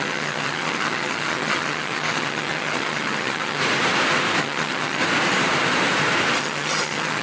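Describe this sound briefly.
Roller-type veneer dryer running with a loud, steady rushing machine noise.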